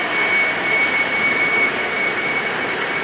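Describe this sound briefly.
Supertec 1+6 skip stranding machine (630 mm) running at speed: a steady loud whirring of the rotating bobbin cradles, with a constant high-pitched whine on top.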